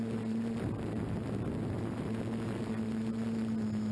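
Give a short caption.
FPV multirotor drone's electric motors and propellers, heard through its onboard camera.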